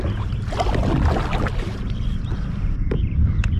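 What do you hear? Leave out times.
Kayak paddle strokes splashing in the water, over a steady low rumble of wind on the microphone.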